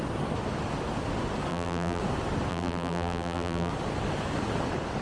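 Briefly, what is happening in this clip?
Speedboat engine running at speed with a steady hum, over the rush of river water along the hull.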